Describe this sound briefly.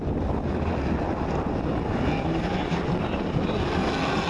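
A Plymouth Duster's 340 small-block V8 and a diesel Dodge pickup rumbling low and steady at the drag strip's starting line.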